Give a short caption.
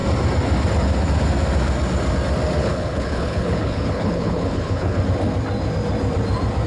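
Amtrak P42DC diesel locomotive and its passenger coaches rolling slowly past at close range, with steady wheel rumble and clatter.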